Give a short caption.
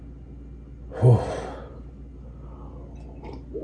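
A person drinking from a glass.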